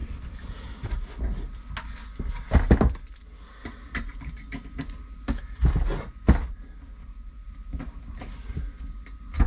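Clicks, knocks and clatter of screwdrivers and small plastic parts being handled and set down on a wooden workbench, with a few louder knocks scattered through.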